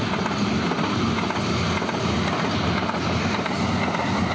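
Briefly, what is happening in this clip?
Electric light-rail train passing close along the platform.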